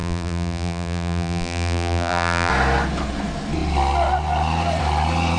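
Toyota FJ40 Land Cruiser's engine working under load as it crawls over rock ledges, the revs rising in two pushes, the second lasting until near the end.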